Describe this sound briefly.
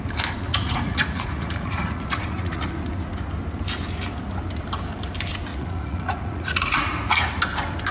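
Giant panda chewing and crunching food, a run of irregular crisp crunches and bites, over a steady low hum.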